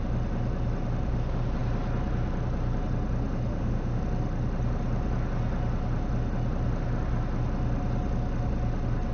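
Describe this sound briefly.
MAN NL223 city bus's six-cylinder diesel engine idling steadily while the bus stands still.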